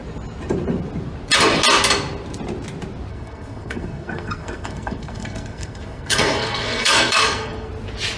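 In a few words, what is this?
cylinder head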